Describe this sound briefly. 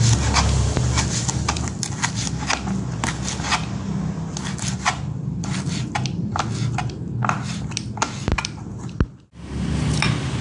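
Kitchen knife chopping Batak onions (lokio) and their green tops on a plastic cutting board: irregular sharp taps over a steady low hum.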